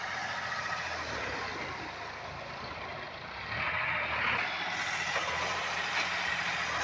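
Sonalika tractor's diesel engine running under load while it pulls a rotary tiller through a flooded, muddy paddy field. The sound is steady and gets louder about three and a half seconds in as the tractor comes closer.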